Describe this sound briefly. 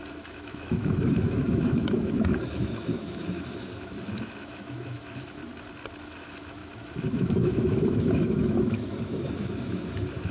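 Scuba diver breathing through a regulator underwater.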